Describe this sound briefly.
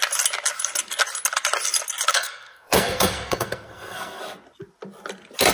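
An AR-pattern rifle's buffer tube being unscrewed by hand from the lower receiver.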